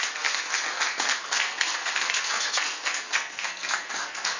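A room of guests applauding, many hands clapping densely and steadily.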